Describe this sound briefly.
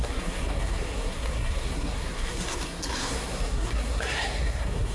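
Wind buffeting the microphone and BMX tyres rolling on asphalt while riding, a steady low rumble.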